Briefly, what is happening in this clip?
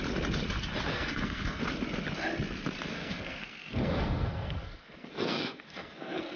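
A mountain bike rolling along dirt singletrack: a steady rumble of tyres on the trail with the bike rattling, and several sharp knocks from bumps.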